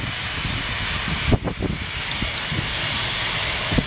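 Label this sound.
jet engine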